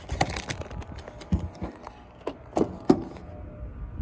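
Irregular knocks, taps and rubs of a handheld phone being moved around at arm's length, a few sharp clicks among softer rustling.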